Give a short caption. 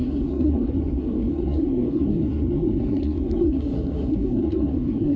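Cabin noise of a Boeing 737-700 taxiing: a steady low rumble from its CFM56 jet engines at taxi power, with a faint steady whine above it.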